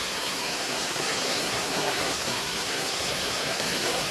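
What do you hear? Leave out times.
Torrential rain driven by strong wind: a loud, steady rush of downpour.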